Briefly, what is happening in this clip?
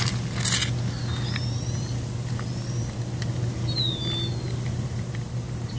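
Outdoor ambience.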